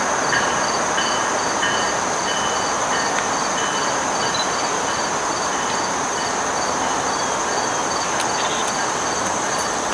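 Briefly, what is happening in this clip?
Insects chirping in a steady, evenly repeating pattern over a constant background hiss.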